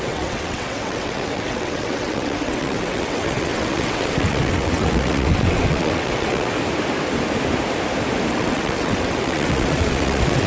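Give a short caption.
Ocean surf breaking and washing in close to the shore, a continuous rush of water that swells louder several times as waves come in.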